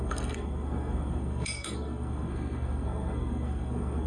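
A metal measuring spoon gives two quick, ringing clinks against kitchenware about one and a half seconds in, with a few fainter taps before them, over a steady low hum.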